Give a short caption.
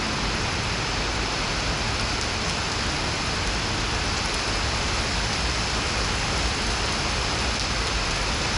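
Heavy rain pouring steadily onto trees, shrubs and wet paving, a dense, even hiss with no breaks.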